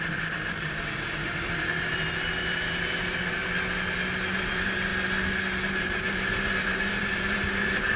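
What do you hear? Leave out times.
Yamaha snowmobile engine running at cruising speed, a steady drone as the sled crosses open snow.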